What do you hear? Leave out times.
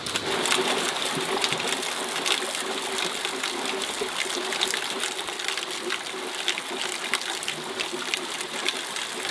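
Domestic geese and ducks calling in a farmyard.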